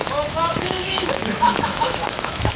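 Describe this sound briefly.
A steady, dense crackling patter that runs throughout.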